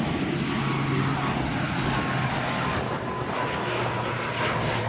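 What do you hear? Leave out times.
ATR 72 airliner's two turboprop engines and propellers as it flies a low pass with gear down: a loud steady drone carrying a high whine and a mid tone that both slowly drop in pitch.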